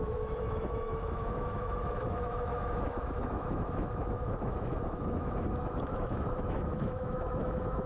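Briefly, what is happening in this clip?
Aniioki A8 Pro Max e-bike's electric hub motor whining steadily at cruising speed on throttle alone, over heavy wind rush on the microphone.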